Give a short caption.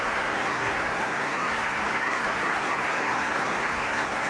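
Large audience applauding, steady and unbroken.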